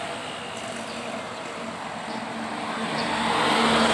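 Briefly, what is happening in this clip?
A motor vehicle driving past on the street.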